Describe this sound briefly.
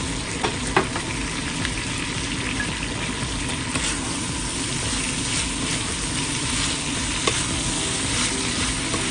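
Pork and kimchi sizzling in a hot nonstick frying pan as a wooden spatula stirs and turns them, with a few sharp taps of the spatula against the pan.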